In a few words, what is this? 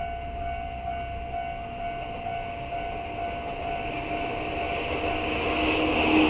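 train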